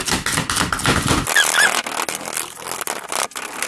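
A kitchen sponge dabbed repeatedly through a stencil onto cardboard: a rapid run of soft taps, thinning out after about a second and a half.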